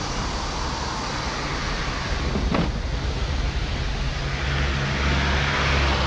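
Wind buffeting the microphone and road noise from a moving scooter, growing louder partway through, with one brief knock about three seconds in.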